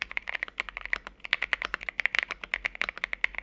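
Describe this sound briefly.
Fast, continuous typing on a mechanical keyboard with Gateron Oil King linear switches, a thocky switch, in a Meletrix Zoom 75 with an aluminium case, polycarbonate plate and gasket mount, fitted with XDA-profile PBT keycaps. The keystrokes come in dense runs with a few brief pauses.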